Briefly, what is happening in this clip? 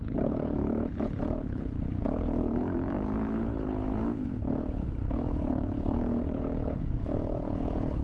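Dirt bike engine running hard under the rider, its revs rising and falling with throttle and gear changes. Short knocks and clatter come from the bike going over a rocky trail.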